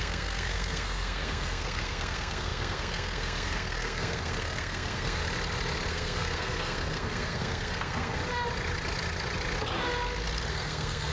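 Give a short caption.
Vintage cable-operated power shovel's engine running steadily as it digs and hoists a dipper of dirt.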